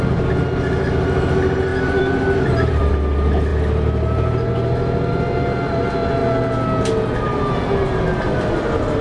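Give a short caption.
Cabin sound of a 2011 New Flyer D60LFR articulated diesel bus on the move, with its Cummins ISL9 engine and Allison B500R automatic transmission.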